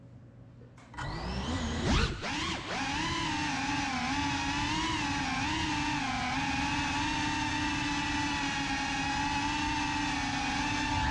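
FPV quadcopter's brushless motors spinning up with a sudden rising whine about half a second in, then running at a steady buzzing whine that wavers slightly in pitch as the drone lifts off and flies.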